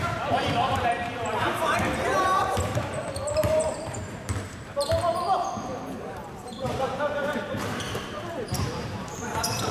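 Indoor basketball play in a large hall: the ball bouncing on the hardwood court, sneakers squeaking, and players calling out to each other.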